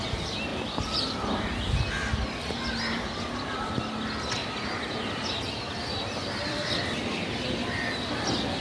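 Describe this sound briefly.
Outdoor birdsong: several birds calling, with many short chirps and whistles scattered throughout over a steady background of outdoor noise.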